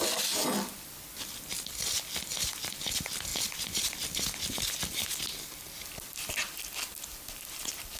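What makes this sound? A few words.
masking tape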